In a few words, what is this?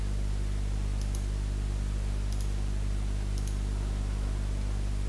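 mouse click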